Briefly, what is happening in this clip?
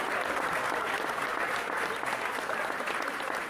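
A crowd applauding, many hands clapping, slowly fading away.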